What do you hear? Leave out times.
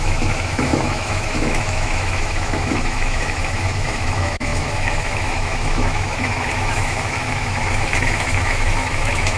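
Pot of meat and spice masala sizzling steadily on the stove.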